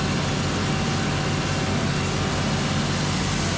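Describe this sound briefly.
Tractor's diesel engine running at a steady speed, an even, unchanging drone.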